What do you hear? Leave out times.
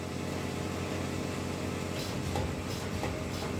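Pneumatic spot welder joining crossed steel wires into mesh: a steady electrical hum under repeated short, sharp clacks as the electrode comes down on the wire crossings. Light clinks of steel wire being laid and shifted on the steel table come between the welds.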